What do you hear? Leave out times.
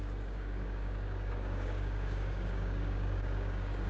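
Husqvarna L77 two-stroke chainsaw cutting into a white oak log, its engine pitch wavering up and down under load.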